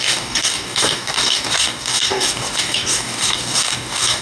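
Cap of a KWC Taurus PT 24/7 airsoft pistol's CO2 magazine being screwed on by hand: a run of short scraping clicks, about three a second, as the threads turn.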